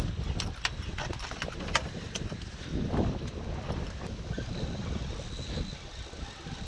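Wind buffeting the microphone in a steady low rumble on a choppy open boat, with scattered sharp clicks and knocks.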